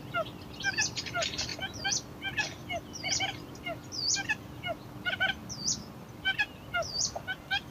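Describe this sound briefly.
Chim cút (buttonquail) lure call.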